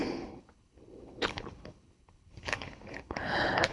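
Sock ruler's card packaging being handled, mostly quiet, with a few faint ticks and a short crinkling rustle near the end.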